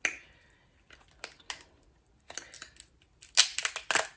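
Cooked lobster tail shell being cracked and pulled apart by hand: scattered crackles and snaps, with a denser, louder cluster of cracks about three and a half seconds in.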